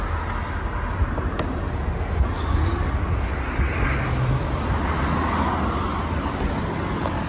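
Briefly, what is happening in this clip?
Porsche Macan S Diesel's 3.0-litre V6 turbodiesel idling with a steady low hum. A few sharp knocks are heard.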